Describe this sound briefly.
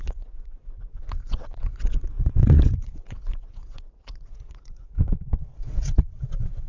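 Boston Terrier puppy biting and chewing on a microphone, heard close up as deep rumbling handling noise with sharp clicks of teeth, coming in stretches with short quieter pauses.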